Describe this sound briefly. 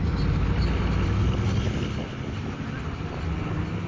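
Steady engine hum and road noise of a moving road vehicle, heard from on board.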